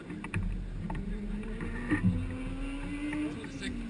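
A Formula Student race car's engine idling while the car stands still, its pitch drifting slowly up and then dropping near the end, with a few faint clicks.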